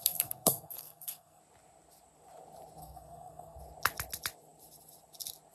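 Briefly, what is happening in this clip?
Hands handling small squishy toy figurines.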